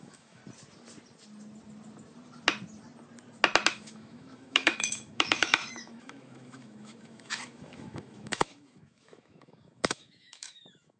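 Woodworking sounds: sharp knocks and clicks on wood, some single and some in quick clusters of several hits, then one sharp shot from a pneumatic brad nailer driving a fastener about ten seconds in. A steady low hum runs underneath.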